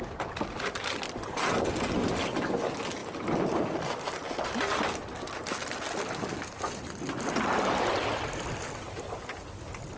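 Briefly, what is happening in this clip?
Water rushing and sloshing past the hull of a 30 ft sloop under sail.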